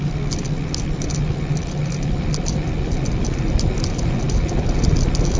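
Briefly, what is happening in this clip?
Loaded touring bicycle being ridden: a steady low rumble with light, irregular rattling clicks from the bike and its gear.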